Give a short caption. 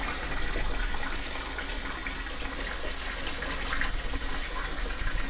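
Tap water running steadily into a stainless steel kitchen sink during hand dishwashing, with occasional light knocks.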